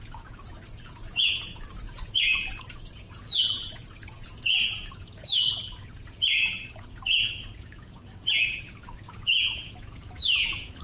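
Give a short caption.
Brazilian tanager (Ramphocelus bresilius) calling.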